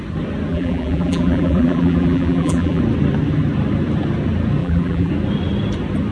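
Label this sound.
engine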